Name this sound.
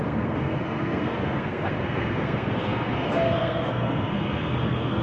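ambient noise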